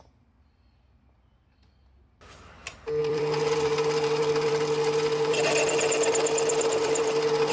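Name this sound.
lathe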